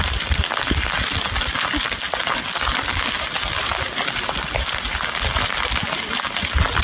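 Pahoehoe lava's cooling, glassy crust crackling and snapping in many irregular small clicks as the molten lobe pushes forward and splits its skin. Low thumps come and go underneath, the loudest near the start and near the end.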